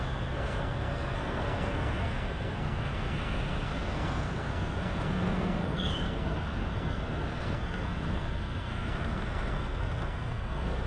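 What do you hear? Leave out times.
Street traffic with vehicle engines running, under a steady wind rumble on the microphone from riding along.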